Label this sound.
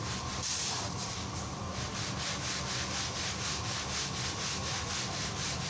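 sand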